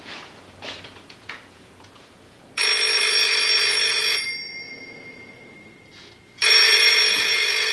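Landline telephone bell ringing twice, each ring about a second and a half long, with the bell ringing on faintly as it dies away after each.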